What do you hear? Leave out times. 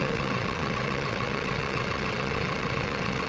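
Reversing alarm of a JCB 2CX backhoe loader beeping in a steady on-off pattern over its running diesel engine.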